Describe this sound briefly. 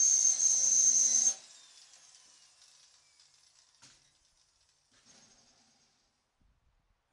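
Cordless drill drilling into steel. It gives a steady high whine.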